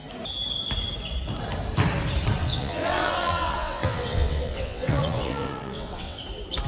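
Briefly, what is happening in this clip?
Indoor volleyball play: the ball being struck and hitting the floor again and again, with players' calls and shouts in the gym.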